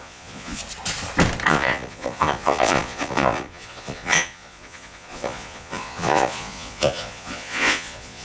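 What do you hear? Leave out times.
Hand tools clinking, tapping and scraping against a Can-Am ATV's CV axle shaft clamped in a bench vise, in irregular knocks.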